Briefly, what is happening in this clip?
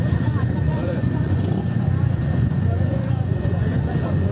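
Motorcycle engines running under a crowd of men's overlapping voices.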